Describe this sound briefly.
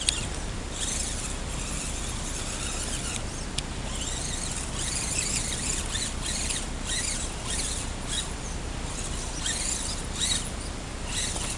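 Axial SCX10 RC crawler truck's electric motor and gears whining in short, uneven spurts as it is throttled over dirt and leaf litter, with scratchy crunching from the tyres and chassis on twigs and leaves.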